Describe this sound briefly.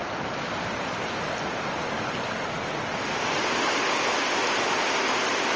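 River rapids rushing over flat rock ledges: a steady, full rush of white water.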